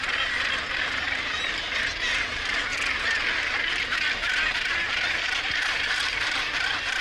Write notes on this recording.
Gannet colony soundscape ... RSPB Bempton Cliffs ... gannet calls and flight calls ... kittiwake calls ... lavalier mics in parabolic reflector ... warm ... sunny morning ...